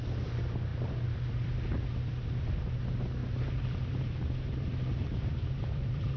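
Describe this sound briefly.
Boat's outboard motor running at speed with a steady low hum, under heavy wind buffeting the microphone and water rushing past the hull.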